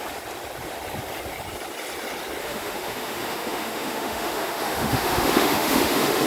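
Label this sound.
surf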